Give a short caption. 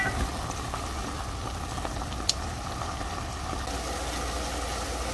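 Pot of seasoned soybean sprouts simmering faintly under a loosely set glass lid, with a few light clicks along the way.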